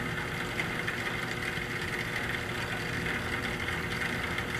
Motor on Boiler.
This is the sound of a small motor (water pump) on a boiler. Recorded in stereo with a Sony PCM-D100.